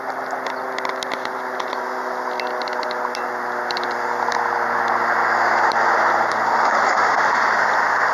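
Steady outdoor street noise with a motor humming at an even pitch, fading out near the end, and a few light clicks.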